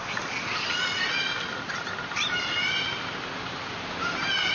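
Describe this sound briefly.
Baby macaque crying.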